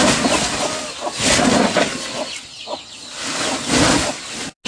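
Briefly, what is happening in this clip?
A flock of chickens clucking, with many quick, high, falling chirps, heard across several short clips joined by hard cuts. In the first clip, loud swells of rushing noise cover the birds.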